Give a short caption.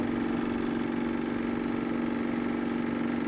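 Vintage industrial sewing machine running flat out, stitching a denim belt-loop strip.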